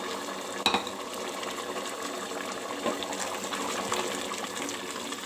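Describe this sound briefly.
Thick chickpea curry gravy bubbling at a hard boil in an aluminium pot, a steady spluttering hiss over a low hum.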